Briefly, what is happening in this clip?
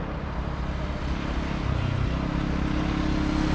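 Segway Snarler AT6 L ATV's 570 cc single-cylinder engine.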